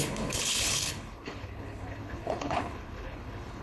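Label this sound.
welding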